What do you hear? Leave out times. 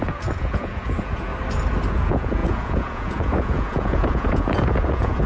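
Car driving along a road, heard from inside: a steady low rumble of road and engine noise, with wind buffeting the microphone and crackling over it.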